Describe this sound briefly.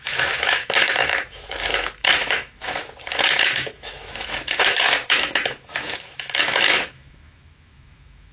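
A few light clicks and taps on a wooden cutting board.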